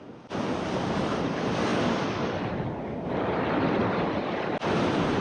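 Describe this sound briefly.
Ocean surf washing over a rock ledge, a steady rushing of white water.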